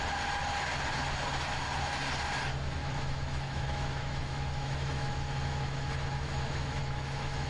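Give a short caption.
Diesel locomotive running steadily under way, heard from the cab: a constant low drone with steady whining tones on top.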